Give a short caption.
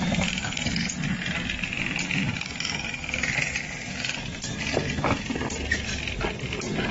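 Battery-powered Brio wooden toy train running along wooden track. The small electric motor whirs steadily while the wheels rumble and click over the track joints.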